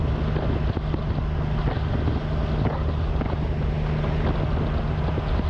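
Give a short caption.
Road and wind noise from a vehicle moving at speed.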